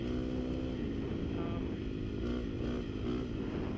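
KTM 350 XC-F's single-cylinder four-stroke engine running steadily under way on a dirt trail, its pitch shifting up and down a few times with the throttle. Heavy low rumble from wind and the ride lies under it.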